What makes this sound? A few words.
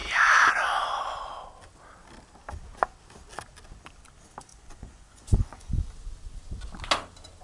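voice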